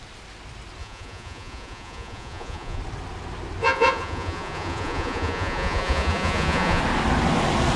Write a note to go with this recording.
Afternoon thunderstorm. the cars honk on their way uphill to warn hikers.